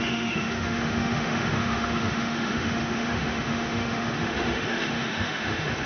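Hyundai car engine idling steadily, heard close up in the open engine bay. It is running fine with its wiring freshly repaired.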